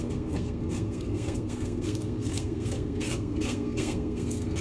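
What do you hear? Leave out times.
A fingertip rubbing back and forth over a small filled hole in a drywall wall.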